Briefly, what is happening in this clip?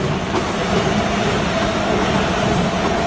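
Japanese level-crossing alarm ringing steadily while a red-and-cream Kintetsu Minami-Osaka Line electric train passes over the crossing.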